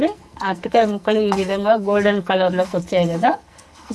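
A woman speaking, in continuous talk that stops shortly before the end.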